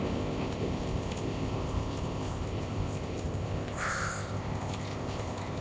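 Steady rush of fast water below a dam, with wind noise, while a hooked striped bass splashes at the surface. About three and a half seconds in, a brief harsh call cuts through.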